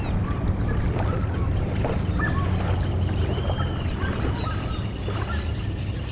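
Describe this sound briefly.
Outdoor shoreline ambience.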